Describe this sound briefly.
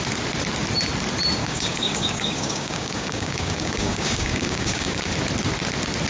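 Wood campfire crackling steadily, with dense irregular pops and snaps.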